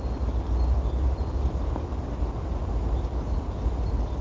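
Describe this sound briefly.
Outdoor ambience dominated by a steady low rumble on the microphone, with a few faint sharp clicks and faint short high notes now and then.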